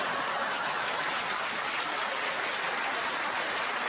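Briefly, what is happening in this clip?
Seated theatre audience applauding steadily in response to a joke.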